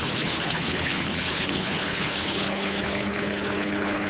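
Twin Rolls-Royce Merlin V12 engines of a de Havilland Mosquito running at takeoff power as the aircraft rolls down the runway: a steady rushing engine noise, with a steady droning note coming up out of it about one and a half seconds in.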